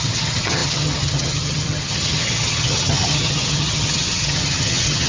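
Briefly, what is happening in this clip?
Shredded cabbage, bean sprouts and chives sizzling on a hot flat griddle while a metal spatula scrapes and clicks against the metal surface.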